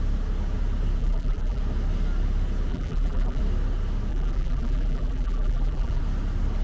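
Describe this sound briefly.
Coach bus engine idling while parked: a steady low rumble with no change.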